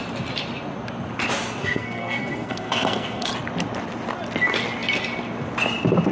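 A baseball pitch popping into the catcher's leather mitt about two and a half seconds in, and the return throw smacking into the pitcher's glove near the end. Behind them is steady outdoor background noise and a few short high squeaks.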